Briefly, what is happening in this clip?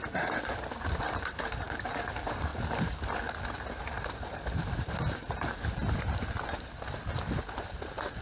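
Mountain bike rolling over a dirt and leaf-litter forest trail.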